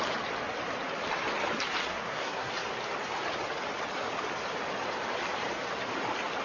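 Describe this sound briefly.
Floodwater rushing through a street.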